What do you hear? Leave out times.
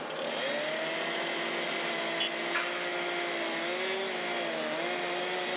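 Caterpillar tracked excavator's diesel engine and hydraulics working as the machine swings and digs.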